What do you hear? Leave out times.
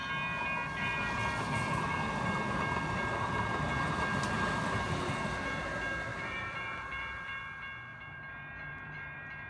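Railroad grade-crossing warning bell ringing steadily in quick regular strokes while the gates are down.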